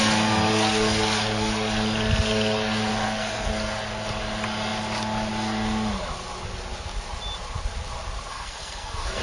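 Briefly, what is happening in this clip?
Engine of a radio-controlled Pitts Model 12 biplane in flight.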